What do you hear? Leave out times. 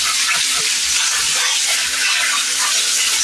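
Water from a kitchen faucet's pull-down sprayer hissing onto a colander full of quelites (wild greens), with wet leaves rustling and crackling as a hand turns them over to rinse them.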